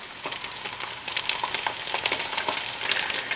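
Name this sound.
crackling noise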